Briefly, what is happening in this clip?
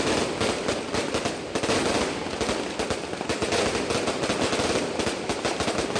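Fireworks barrage going off without a break: a dense, unbroken run of rapid bangs and crackles.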